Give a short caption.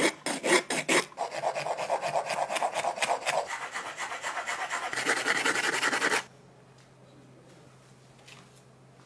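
A wooden airsoft gun part being worked by hand with a file and sandpaper.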